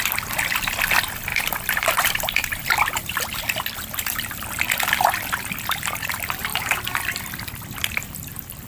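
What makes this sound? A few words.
catfish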